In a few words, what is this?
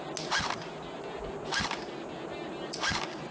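airsoft gun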